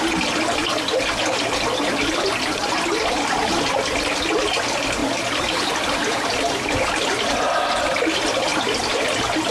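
Water trickling and running steadily through the stone basin and channels of a small village wash-house.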